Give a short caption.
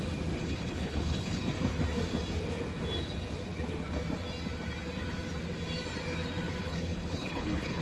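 Loaded freight cars, covered hoppers and boxcars, rolling steadily past close by.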